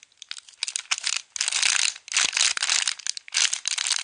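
Clear plastic wrapping bag crinkling in irregular bursts as a handmade sponge squishy is turned and squeezed inside it, starting about half a second in.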